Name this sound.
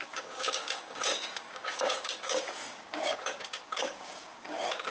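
engine being turned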